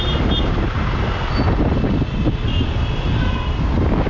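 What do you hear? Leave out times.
Road traffic: a steady rumble of vehicle engines and tyres, with several short car horn toots spread through it.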